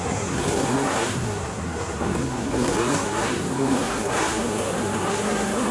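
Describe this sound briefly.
Can-Am ATV's V-twin engine revving up and down over and over, with short drops back toward idle, as it fights to pull out of thick mud it is stuck in.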